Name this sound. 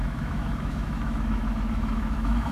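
car engine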